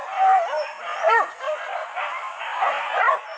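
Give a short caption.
Hunting dogs yelping and baying, a run of short high yelps and whines that overlap one another, with louder yelps scattered through.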